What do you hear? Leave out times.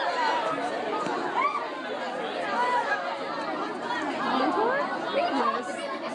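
Concert crowd in a hall, many overlapping voices chattering and calling out at once.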